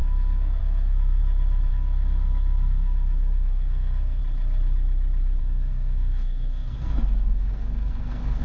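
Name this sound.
tractor engine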